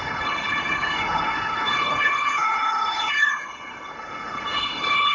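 Two-tone sirens of a convoy of German police vehicles, the familiar alternating high-low call switching pitch about every three-quarters of a second, with more than one siren sounding at once out of step. Road and engine noise of the passing vehicles underneath.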